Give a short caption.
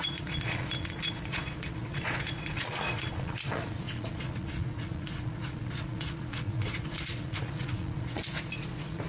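Metal tools and brake parts clinking, tapping and scraping in irregular bursts, a few clinks ringing briefly, over a steady low hum.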